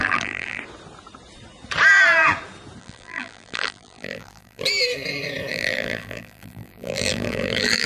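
Warthog squealing in distress while held by the throat by a leopard: a series of short, shrill squeals, the loudest about two seconds in.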